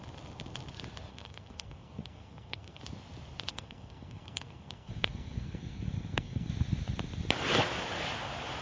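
Wood campfire crackling with scattered sharp pops. About seven seconds in, a louder rustling noise sets in over it.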